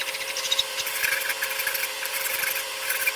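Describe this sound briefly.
Hand files shaping a walnut saw handle: quick rasping strokes of metal teeth on hardwood, in spells.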